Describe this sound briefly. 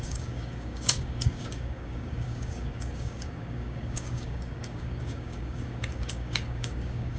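Scissors snipping paper in scattered short, sharp clicks.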